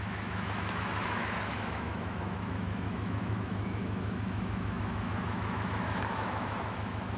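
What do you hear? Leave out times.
A turbocharged Subaru WRX's flat-four engine idles.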